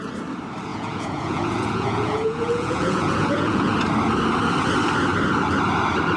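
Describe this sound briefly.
Town-square traffic noise.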